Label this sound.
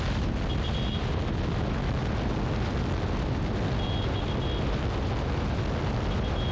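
motorcycle engine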